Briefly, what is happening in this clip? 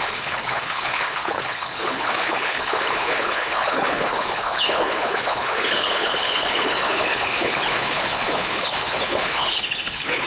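An elephant wading through a shallow river, water splashing around its legs, with birds calling.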